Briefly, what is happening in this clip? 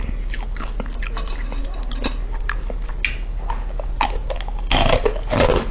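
Close-miked chewing of oranda, a Korean snack of puffed grain bits bound in hardened syrup.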